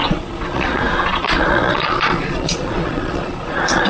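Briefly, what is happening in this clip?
Irregular clicks and knocks of hands working parts and tools on a dishwasher door.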